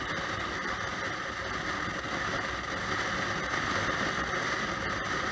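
Honda Shadow VT600 V-twin motorcycle riding along at road speed, heard from a helmet-mounted camera: a steady mix of engine, road and wind noise.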